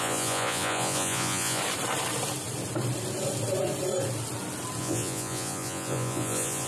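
Egg paratha sizzling in ghee on a cast-iron tawa while a spatula presses and scrapes across it. A few light knocks come in the middle.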